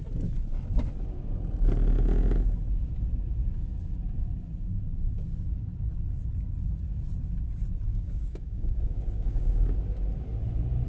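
Car driving along, a steady low rumble of engine and road noise, with a louder, rougher patch about one and a half seconds in.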